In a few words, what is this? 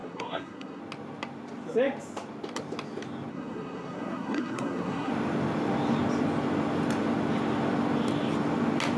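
clapping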